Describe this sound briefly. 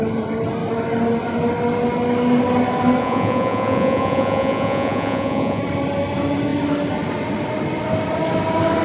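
Electric local train (EMU) running through a station.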